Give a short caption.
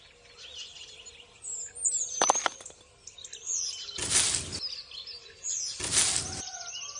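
Birds chirping over a faint steady background.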